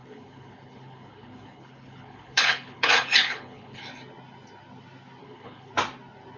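Metal spoon clanking and scraping against a cast iron skillet as ground meat in pizza sauce is scooped out: a quick run of sharp clinks a little before halfway, a lighter one after, and a single clink near the end, over a steady low hum.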